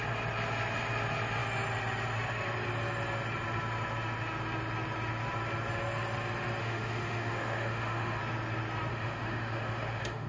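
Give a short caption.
Mini metal lathe's electric motor running with a steady whine.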